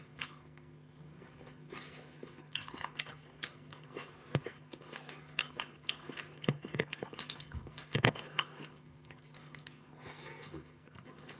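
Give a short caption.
Two people chewing and biting into toasted sandwiches close to the microphone: irregular soft crunches and mouth clicks.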